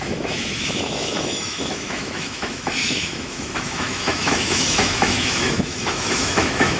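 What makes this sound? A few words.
freight train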